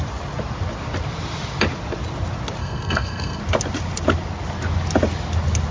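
Scattered sharp clicks and taps of a metal mounting bracket knocking against the motorcycle's plastic body panels and frame as it is worked into place by hand, the loudest about two seconds in, over a low steady background hum.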